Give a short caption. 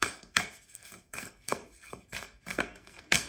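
Tarot cards being shuffled by hand, a string of about seven short, sharp card slaps at uneven intervals.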